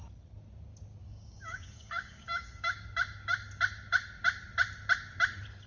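A turkey call run by a hunter, yelping: a series of about a dozen short, sharp, evenly spaced yelps, roughly three a second, getting louder as it goes. It is a strike call meant to get a gobbler to answer.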